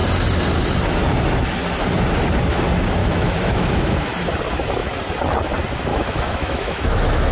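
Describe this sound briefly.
Steady low hum of an idling diesel semi truck at a fuel island, with clicks and knocks of the fuel nozzle being handled. The sound changes abruptly several times.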